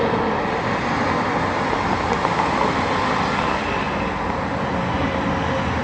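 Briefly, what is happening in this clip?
Street traffic: a steady outdoor hum of passing cars.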